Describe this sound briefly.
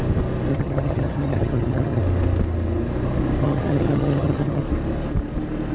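ATV engine running as it rides a dirt trail.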